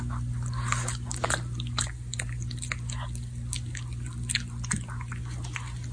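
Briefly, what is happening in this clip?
A Shih Tzu crunching and chewing a hard prescription dog treat: a long run of sharp, irregular crunches.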